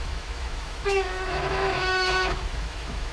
no cricket at that day ... rain and drops outside, exercising creaking with wooden doors inside